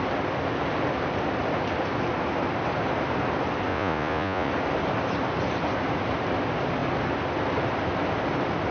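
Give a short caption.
Steady rain falling on corrugated metal roofs, an even hiss with no let-up.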